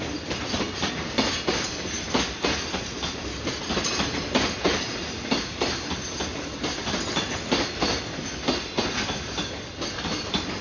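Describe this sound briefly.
Long freight train of container flatcars passing close by, its wheels clattering over the rail joints in a steady clickety-clack.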